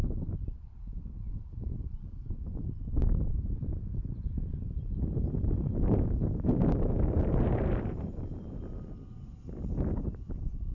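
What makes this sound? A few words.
wind noise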